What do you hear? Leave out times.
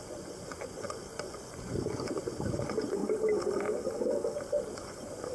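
Scuba diver breathing through a regulator underwater: two long bubbling exhalations.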